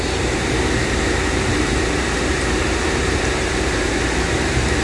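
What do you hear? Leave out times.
Steady low mechanical background hum.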